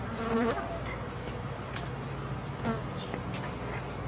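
Backyard hens clucking softly while foraging: one short call about half a second in and a fainter one near three seconds, over a steady low hum.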